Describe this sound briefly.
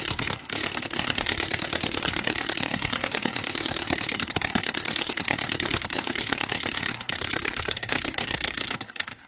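Reproduction 1903 Wright Flyer four-cylinder engine starting up with ragged, uneven firing.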